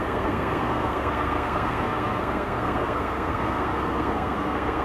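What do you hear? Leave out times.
Class 43 HST diesel train passing close by, its engine running over steady wheel and rail noise.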